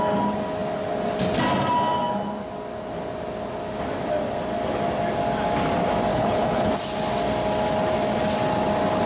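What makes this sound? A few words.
forging hammer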